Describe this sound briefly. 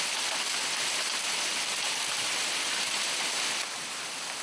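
Hail and heavy rain falling: a steady hiss of pouring rain, dotted with sharp ticks of hailstones striking leaves and the ground.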